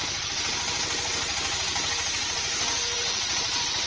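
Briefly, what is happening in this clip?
Engine-driven circular saw bench running steadily while a sengon (albasia) beam is fed through the blade: a constant engine hum under the noisy hiss of the blade cutting the wood.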